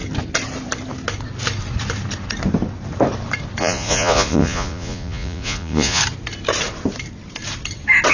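A rooster crows once near the end, over a run of sharp taps and scrapes from bricklaying work with a trowel on bricks and mortar.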